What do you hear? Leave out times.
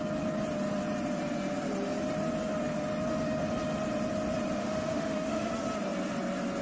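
FPV racing drone's brushless motors and propellers whining at a fairly steady pitch that wavers slightly, heard up close from the camera mounted on the drone, over a constant rush of air.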